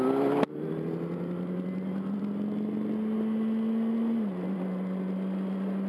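Yamaha R1's inline-four engine pulling hard with its pitch rising, cut off sharply under a second in; it then runs at a steady, slowly rising pitch that drops once about two-thirds through, as on an upshift, under rushing wind.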